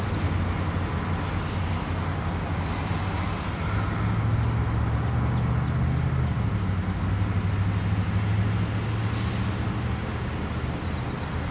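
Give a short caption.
Steady road traffic through a busy intersection, with vehicle engines and tyre noise rising and falling as cars pass close by. A few short horn toots stand out.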